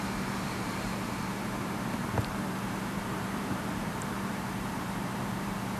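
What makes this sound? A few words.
background noise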